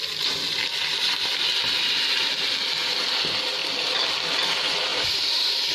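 Steady hissing sizzle from hot oil as rice is poured into a pot of browned onions and whole spices.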